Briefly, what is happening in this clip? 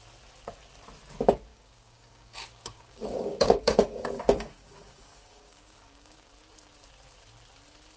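Rice noodles and egg sizzling in a hot metal wok for pad see ew, with a metal spatula scraping and clanking against the wok as the noodles are tossed. The clanks come in irregular clusters.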